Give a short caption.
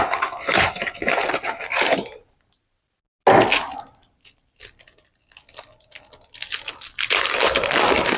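Cardboard blaster box being opened and a foil trading-card pack being torn open, heard as separate bursts of tearing and crinkling with a few sharp clicks.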